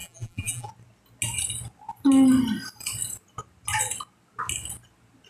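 A metal fork clinking and scraping on a glass plate of food, with wet chewing sounds in between. About two seconds in there is a short, loud hum-like vocal sound that falls in pitch.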